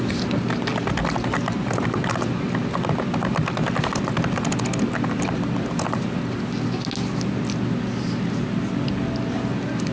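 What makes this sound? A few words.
desk handling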